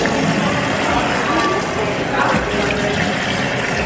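Tap water running steadily into a sink.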